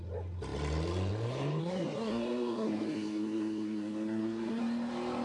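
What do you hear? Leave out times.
1982 Toyota Cressida's engine running at low revs.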